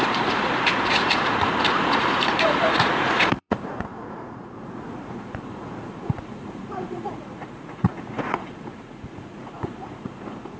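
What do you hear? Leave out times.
Scattered sharp thuds of a football being kicked and striking the ground on an outdoor tarmac court, with running footsteps.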